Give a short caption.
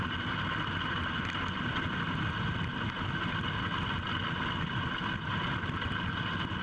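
Allis-Chalmers B tractor's four-cylinder engine running.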